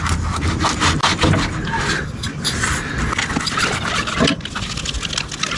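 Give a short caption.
Hand tools working a hose clamp on a skid steer's radiator hose: quick runs of clicking, with scraping and a few louder metal knocks.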